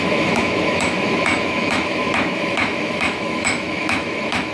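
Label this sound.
forging hammer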